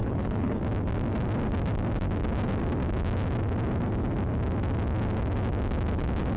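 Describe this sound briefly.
Loud, steady rumbling noise of wind and vibration on the microphone of a camera riding on a mountain bike over a dirt road, with no distinct events standing out.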